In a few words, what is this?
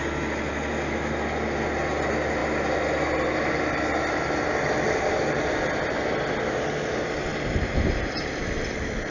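tractor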